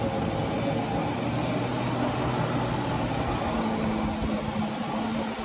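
Steady rush of water spray and wind on the microphone from an inflatable tube being towed at speed through a jet ski's wake, with the towing jet ski's engine humming low and steady underneath.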